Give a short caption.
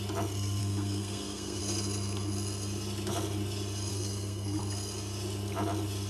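Tormek wet grinder running with a steady motor hum while a skew chisel in a jig is ground on its turning grindstone.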